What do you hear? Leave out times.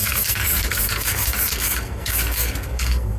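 Aerosol spray-paint can hissing in many short bursts, over a low rumble.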